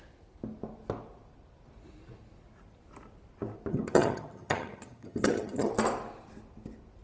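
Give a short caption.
Electric router starting up and running.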